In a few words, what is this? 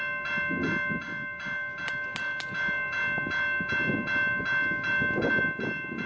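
crossing bell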